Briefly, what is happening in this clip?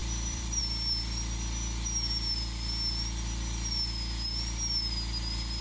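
Rotary carving tool with a small pointed bit running at high speed, burnishing carved fish scales in wood. It gives a steady high-pitched whine over a low hum, and the pitch dips briefly and recovers several times as the bit bears into the wood.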